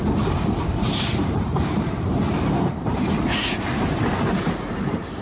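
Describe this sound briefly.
Steam-hauled passenger train running along the line, its wheels clattering over the rail joints.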